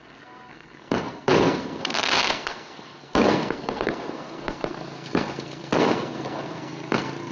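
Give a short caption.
A 114-shot consumer firework cake with 25 and 30 mm tubes, firing shot after shot.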